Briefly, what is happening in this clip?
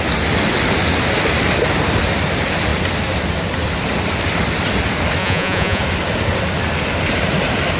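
Sea surf washing onto a beach: a steady, even wash with slight slow swells in loudness.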